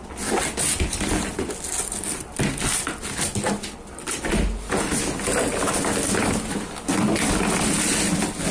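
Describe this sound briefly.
A square insulated delivery backpack being handled and opened: its fabric and foil-lined walls rustle and crinkle, with many irregular small knocks and clicks as the panels and straps move.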